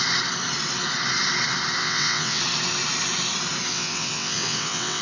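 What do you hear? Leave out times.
Propane hand torch burning with a steady hiss as its flame heats the solder joint on a starter's field-coil terminal stud to melt the solder.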